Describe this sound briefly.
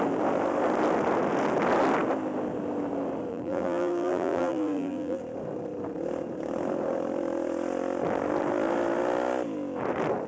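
Off-road vehicle engine being ridden hard, revving up and easing off over and over so its pitch keeps rising and falling.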